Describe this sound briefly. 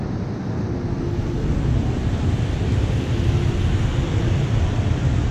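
A vehicle running.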